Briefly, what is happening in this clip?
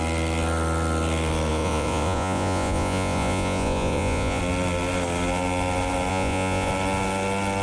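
Small two-stroke pocket bike engine running fast and loud, freshly rebuilt with a cleaned carburetor, new fuel lines and new spark plug.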